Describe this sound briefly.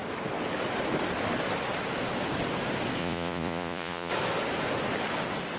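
Small ocean waves breaking and washing up a sandy beach: a steady rush of surf.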